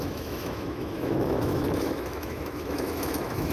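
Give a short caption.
Car driving on a gravel dirt track, heard from inside: a steady rumble of tyres on gravel.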